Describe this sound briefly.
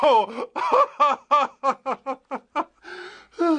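A young child's high-pitched voice.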